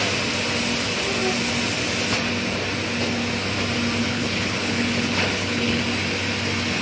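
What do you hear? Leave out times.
Steady hum and hiss of an Amada LC1212 laser cutter and its automatic sheet loader running.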